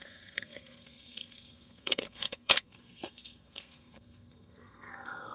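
Sparkling water being poured into a small soju glass, a quiet liquid sound. A few sharp clinks of glass come about halfway through, and a second short stretch of pouring or fizzing comes near the end.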